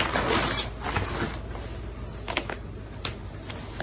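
Handling noise from a fabric gear bag: a burst of rustling as the bag is swung and set down, loudest about a second in, then a few light clicks and knocks as gear is moved.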